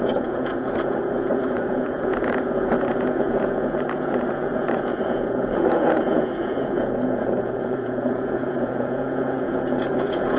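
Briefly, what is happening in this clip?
Renault 5 GT Turbo rally car's turbocharged four-cylinder engine heard from inside the cabin at racing speed, its note stepping in pitch several times as the driver changes gear. Cabin rattles and short knocks sound over the engine throughout.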